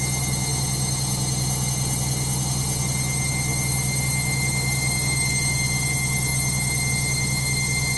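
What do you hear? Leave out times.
Logik washing machine spinning its drum at a steady speed during an intermediate spin: a steady motor hum with a thin high whine over it.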